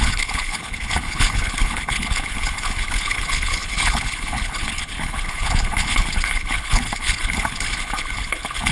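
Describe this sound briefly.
Mountain bike rolling fast down a dirt and rock trail: wind buffeting the camera microphone over the rolling noise of the tyres.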